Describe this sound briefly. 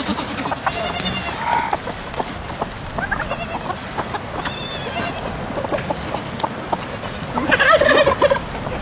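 Chickens clucking and goats bleating, short calls scattered through.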